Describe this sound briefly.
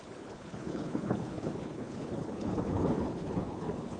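Heavy rain falling steadily, with thunder.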